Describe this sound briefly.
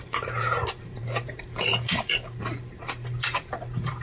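Close-miked chewing of a forkful of salad.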